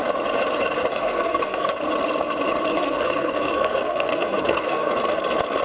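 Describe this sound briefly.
Drift trike rolling fast downhill on asphalt.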